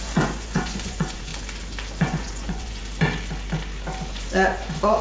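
A spatula scraping and knocking against a non-stick frying pan as a browned cauliflower-and-egg bake is slid out onto a plate, over a soft sizzle from the still-hot pan. A few short squeaky scrapes come near the end.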